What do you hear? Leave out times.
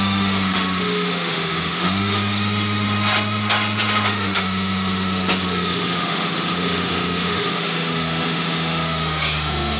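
Excavator diesel engine labouring as it lifts logs with a grapple. The engine speed rises and falls several times as the hydraulics take the load, and a few sharp knocks come through. The worn machine is struggling to lift the logs.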